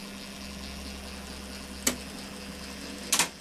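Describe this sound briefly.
Meccano marble machine running: a steady motor hum under its turning gears and chains, with scattered sharp clicks.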